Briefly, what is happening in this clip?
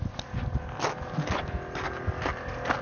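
Footsteps crunching on a gravel driveway: a run of irregular steps.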